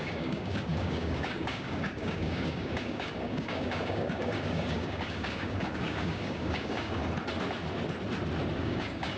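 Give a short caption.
Loaded container wagons of a freight train rolling past close by: the wheels clatter over the rail joints with a steady rumble.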